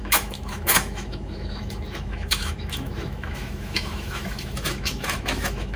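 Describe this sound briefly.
A person chewing a mouthful of pho noodles and herbs.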